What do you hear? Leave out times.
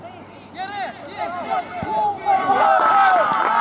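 Footballers and coaches shouting on the pitch during play.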